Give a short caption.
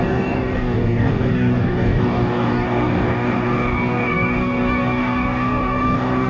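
BMW Z4 GT3's V8 racing engine under power, heard from inside the cockpit.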